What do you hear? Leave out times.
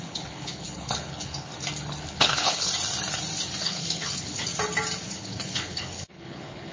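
Indian mackerel deep-frying in hot oil in a stainless-steel pot: a steady sizzle with many crackling pops.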